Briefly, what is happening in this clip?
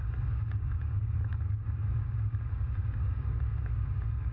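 V12 diesel engine of a Soviet AT-S artillery tractor running steadily, heard from inside the cab, with a heavy low drone.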